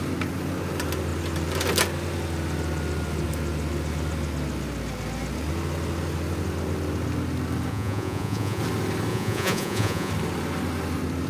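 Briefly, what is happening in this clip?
Caterpillar 312 hydraulic excavator's diesel engine running under digging load, its note shifting a few times as the hydraulics work. Several sharp clanks and knocks of the steel bucket against dirt and stones.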